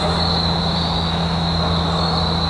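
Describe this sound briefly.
Steady chorus of insects in the woods, an even high trill that pulses finely without a break. Beneath it runs a low steady hum that slowly fades.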